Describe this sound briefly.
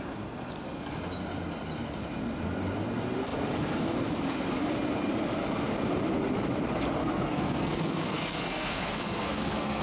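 Articulated electric street tram passing close by on its rails, its running and wheel noise building steadily as it draws near and staying loud as it goes past.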